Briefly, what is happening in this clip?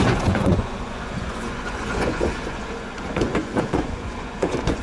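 Truck engine idling steadily, with scattered short knocks and clicks of parts being handled during fender fitting.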